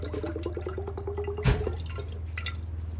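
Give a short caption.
Coconut milk pouring from a can in a thin stream into a stainless steel pot, trickling and dripping.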